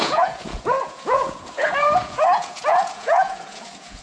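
Rabbit-hunting hounds baying on a rabbit's track: a run of short, pitched barks about two a second, fading out near the end.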